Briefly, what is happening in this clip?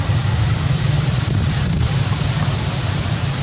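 Wind buffeting the camera microphone: a loud, steady rush with a flickering low rumble.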